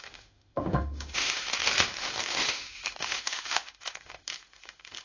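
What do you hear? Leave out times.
Small plastic bags of diamond-painting drills crinkling and tearing as they are handled and opened.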